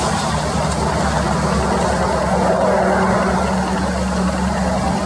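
Airbus A400M's four Europrop TP400-D6 turboprop engines and propellers droning steadily as the aircraft climbs away after takeoff: a low propeller hum with a rushing sound over it.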